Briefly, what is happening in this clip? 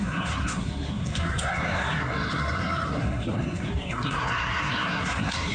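Roosters crowing a few times.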